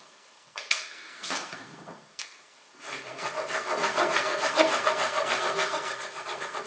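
A thin, flexible steel blade held flat against a dark-wood frame and worked quickly back and forth, trimming a protruding peg flush, in fast, even strokes starting about two and a half seconds in. Before that, a few light knocks as the piece is handled.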